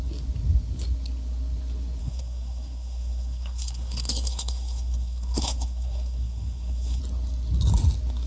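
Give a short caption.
Close-up mouth noises right at a condenser microphone: scattered clicks and short hissy bursts.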